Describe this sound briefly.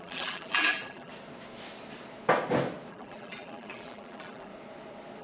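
Sharp metallic clanks from a steel engine stand holding an LS V8 block as the stand is worked to turn the block over.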